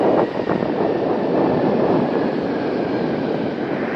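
Jet airliner engine noise: a steady rush that slowly fades.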